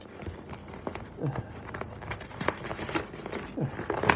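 A mail package being opened by hand: rustling and crinkling of the packaging with scattered small clicks, and a sharper click near the end.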